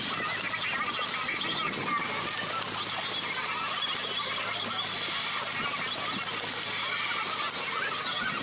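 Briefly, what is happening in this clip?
Dense, continuous splashing and bubbling of water churned by a mass of fish thrashing inside a hauled-in purse-seine net, a steady chatter of short chirping splashes. A steady low hum runs beneath it.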